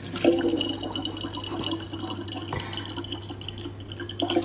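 A thin stream of water from a tap trickling faintly into a large plastic water bottle, with a few light drips.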